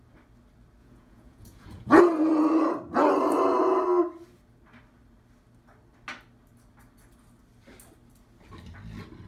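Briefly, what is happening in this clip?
Young bloodhound barking in deep, drawn-out barks, about nine of them in clusters with pauses between. This is a protective, aggressive reaction to a stranger in the house.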